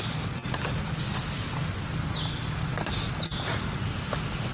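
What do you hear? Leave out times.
An insect calling with a high-pitched, rapid, even pulsing chirp that runs on without a break, over a low steady background rumble, with a few sharp clicks scattered through.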